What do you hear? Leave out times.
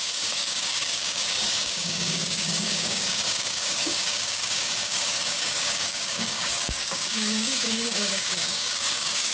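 Chicken pieces sizzling in a hot nonstick wok, stirred with a spatula, with a steady frying hiss. No oil has been added, so the chicken is frying in the fat rendering out of its own skin. One sharp knock comes late on.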